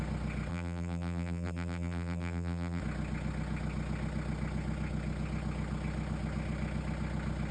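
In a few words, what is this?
tractor engine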